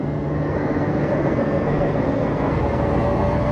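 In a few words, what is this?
truck engine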